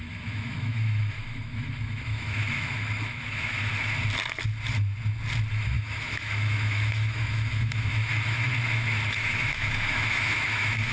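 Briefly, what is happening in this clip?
Seat Leon FR's engine running under load with a steady low drone, while its tyres hiss through water on a soaked skid-training surface and spray rushes past.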